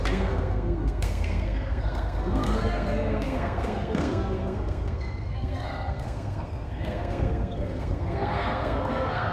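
Badminton rackets hitting a shuttlecock in a doubles rally: several sharp hits, one with an overhead smash at the very start, with people talking nearby in a large hall.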